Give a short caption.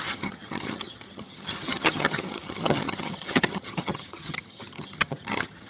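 Plastic kick panel and carpet in a Chevy's footwell being handled and pressed into place by hand: scraping and rustling with scattered clicks.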